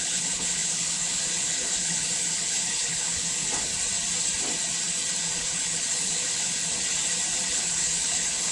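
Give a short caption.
Newly reboilered steam locomotive hissing: a loud, steady rush of escaping steam with a low hum beneath it, starting and stopping abruptly.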